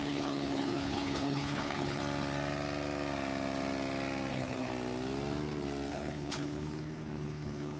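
New Holland 3630 tractors' diesel engines running under load as they haul a sugarcane-laden trolley: a steady engine note that sags and wavers about five seconds in, then settles again.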